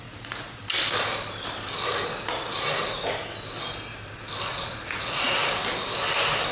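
Electric joint motors of a Remotec bomb-disposal robot's manipulator arm whirring in short repeated bursts with a high whine as the gripper is moved, after a sharp click about half a second in.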